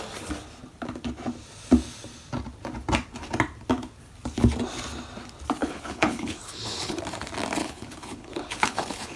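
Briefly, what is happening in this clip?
Scissors cutting through a cardboard shoebox: irregular snips and clicks, with the cardboard crackling and rustling as it is handled.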